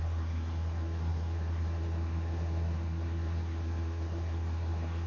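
Cessna 172SP's four-cylinder Lycoming IO-360 engine and propeller running steadily in flight, a constant loud drone heard from inside the cockpit.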